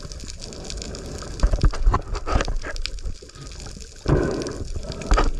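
Underwater sound from an action camera held by a diver: a muffled wash of moving water and bubbling, broken by irregular knocks and clicks as the diver handles a speared fish. The sound drops out abruptly just before the end.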